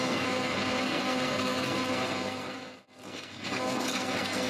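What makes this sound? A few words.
lathe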